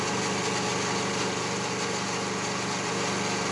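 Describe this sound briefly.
Predator 28RX stump grinder running steadily, its cutter wheel chewing into a large sequoia stump: a constant engine drone under a hiss of wood being ground to chips.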